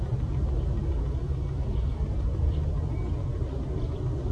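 Steady low rumble of an Airbus A330's twin jet engines at takeoff power as the airliner climbs away.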